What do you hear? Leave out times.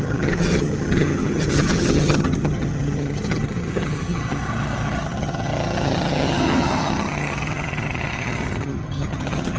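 Go-kart's two-stroke engine running at low revs.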